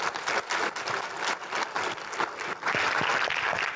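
Audience applauding at the end of a talk, a dense patter of many hands clapping that swells about three seconds in, with a few sharper knocks near the end.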